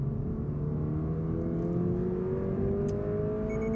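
Toyota GR86's 2.4-litre flat-four engine accelerating, its pitch climbing slowly and steadily under load. Four short high beeps sound near the end.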